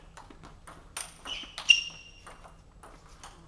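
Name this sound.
table tennis ball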